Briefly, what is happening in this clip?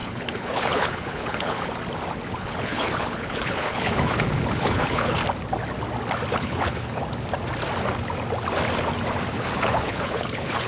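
Wind gusting on the microphone over lake water, with a faint steady low hum underneath.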